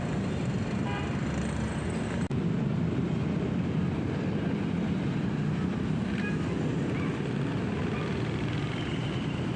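Steady outdoor street noise with a low rumble like passing road traffic, with a brief dropout about two seconds in.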